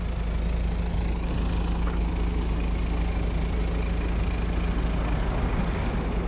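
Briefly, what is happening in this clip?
BMW X4 engine idling, a steady low hum.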